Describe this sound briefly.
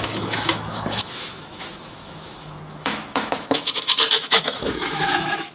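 Scattered scratches and clicks over a low hum.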